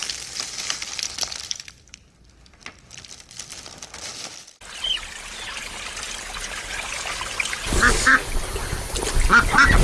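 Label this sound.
duck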